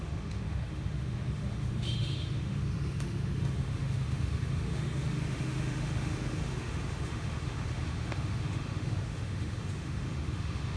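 Steady low rumble of a road vehicle's engine running, with a brief high chirp about one and a half seconds in.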